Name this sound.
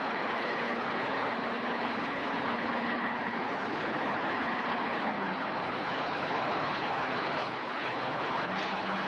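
machinery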